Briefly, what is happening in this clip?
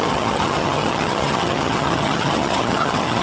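Steady rain falling on a pond and the ground, an even hiss.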